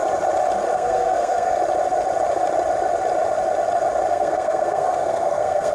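Metal fidget spinner whirring steadily as it spins lying flat on a table, a continuous mid-pitched hum.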